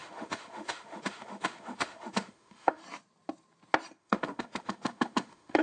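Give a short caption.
Cleaver chopping fresh cilantro on a wooden cutting board.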